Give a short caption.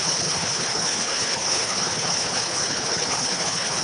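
Mountain stream rushing steadily over rocks: an even, unbroken noise with a constant high hiss over it.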